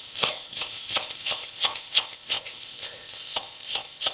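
Chef's knife slicing a scallion on a wooden cutting board, sharp taps about three a second, over the steady sizzle of cod steaks frying in oil in a skillet.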